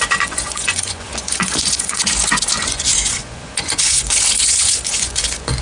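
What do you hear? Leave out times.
Wooden straight-razor handle scales being handled and pulled apart.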